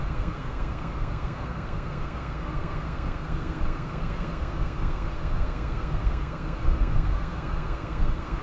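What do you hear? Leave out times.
Steady background hiss and low hum of a room picked up by an open microphone.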